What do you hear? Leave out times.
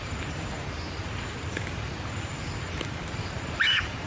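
A fledgling drongo held in the hand gives short harsh squawks.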